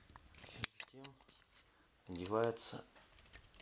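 Sharp clicks of a recessed ceiling spotlight being handled, its lamp and retaining ring pushed into place: one click at the start, a louder one just before a second in, another near the end.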